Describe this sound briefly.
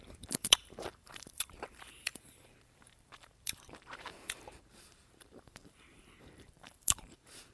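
Crunchy food being bitten and chewed right against a wired earphone's in-line microphone: irregular close-up crunches and mouth clicks.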